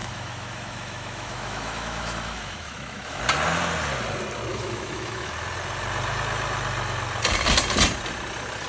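Jeep Wrangler EcoDiesel's 3.0-litre V6 turbodiesel running at low crawling speed. The revs rise and fall once about three and a half seconds in, and a few sharp knocks come near the end.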